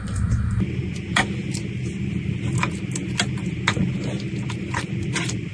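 A metal spoon clicking and tapping against the plates of an open electric waffle iron while soft batter is spooned on and spread, one sharp click about a second in and a few fainter taps after it, over a low steady hum.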